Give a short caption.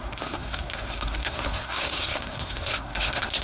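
Thin plastic film crackling and clicking as it is peeled and pulled away from the van's sheet-metal roof panel, an irregular run of small clicks.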